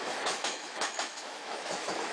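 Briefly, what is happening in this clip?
R46 subway train pulling out of a station and passing close by, its wheels clattering over the rail joints in a clickety-clack of sharp clicks over a steady rumble.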